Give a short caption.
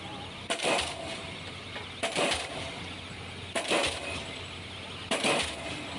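Diesel pile hammer driving a precast concrete pile.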